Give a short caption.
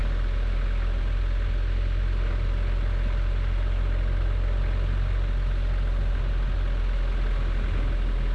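Nissan King Cab pickup's 2.5-litre diesel engine running while the truck is driven slowly.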